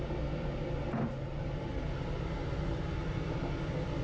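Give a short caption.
Keisei Skyliner limited-express train running at speed, heard from inside its small toilet compartment: a steady rumble with a low hum. About seven sharp knocks or rattles come at irregular moments.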